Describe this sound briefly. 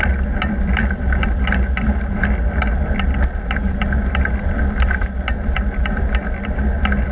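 Bicycle riding over tarmac heard through a handlebar-mounted camera: a loud, steady low rumble of wind and road vibration, with frequent clicks and rattles from bumps in the road surface.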